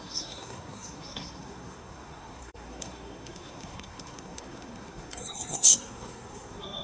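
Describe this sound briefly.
Small songbirds calling.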